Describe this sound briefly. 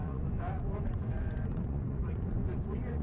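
Car cabin road noise, a loud steady rumble, with voices talking indistinctly over it.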